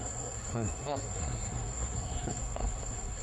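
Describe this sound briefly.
Insects droning in one steady high-pitched tone.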